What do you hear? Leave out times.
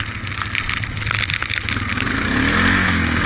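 ATV engine running as the quad drives through shallow floodwater and mud, with many sharp ticks in the first part.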